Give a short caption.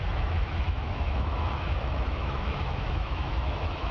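Airbus A350's twin Rolls-Royce Trent XWB turbofans at takeoff thrust as the jet accelerates down the runway: a steady roar with a heavy low rumble.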